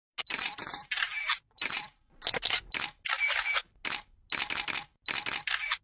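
Camera shutter sounds: a quick, irregular series of about a dozen shutter snaps, some short clicks and some longer, starting about half a second in.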